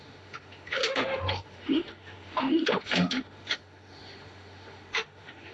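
JCB 3DX backhoe digging: a quick run of sharp knocks and clatters from the bucket working soil and stones, mostly between about a half and three and a half seconds in with one more near the end, over the engine's faint steady hum.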